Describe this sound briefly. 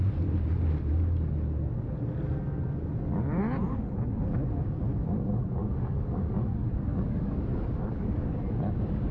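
Motorboat engine running steadily under way, with wind and water noise.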